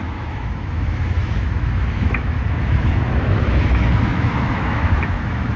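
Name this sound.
traffic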